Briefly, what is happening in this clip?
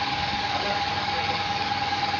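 Automatic macaroni and pasta making machine running, its electric motor and gearbox drive making a steady mechanical noise with a constant high whine.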